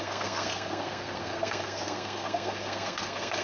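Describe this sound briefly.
Steady trickle of running water, with a few sharp light clicks scattered through.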